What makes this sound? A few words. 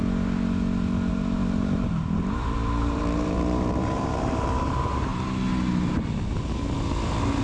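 motorcycle engine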